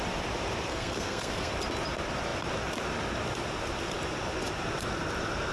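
Wind buffeting the camera microphone, a steady low rumble, with a few light clicks and taps scattered through it.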